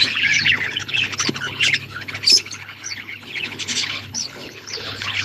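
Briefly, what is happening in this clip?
Budgerigars chattering: a dense, continuous stream of chirps, warbles and sharper squawks.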